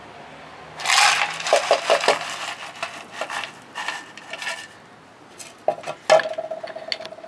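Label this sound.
ice crusher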